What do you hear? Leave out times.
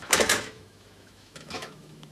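Breakfast-making sounds: water poured into a plastic cup, clinks and knocks of dishes and utensils, clicks at a toaster, and long stretches of rushing or crinkling noise, the last of them as aluminium foil is wrapped round food.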